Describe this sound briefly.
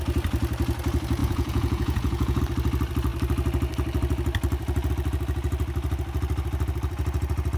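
Kawasaki KLX140L's air-cooled single-cylinder four-stroke engine, warming up after a cold start.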